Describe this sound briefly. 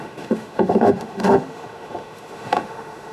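Wooden lumber being handled.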